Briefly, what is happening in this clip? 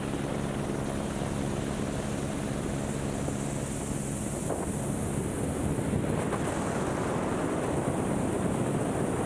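Helicopter running steadily: constant rotor and turbine noise with a high, steady whine.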